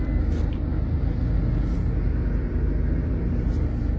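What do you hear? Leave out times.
Steady low rumble of a car's engine and road noise, heard from inside the cabin in slow-moving traffic, with a few faint, brief high-pitched sounds over it.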